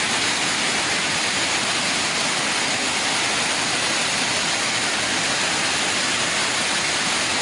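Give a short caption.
Floodwater rushing fast down a street, with heavy rain: a steady, unbroken wash of water noise.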